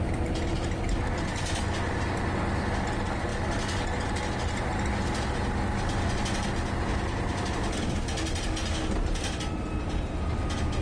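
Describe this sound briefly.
Scania N113CRB bus with a Voith automatic gearbox heard from inside the cabin, its diesel engine and driveline running under way with a steady drone and whine.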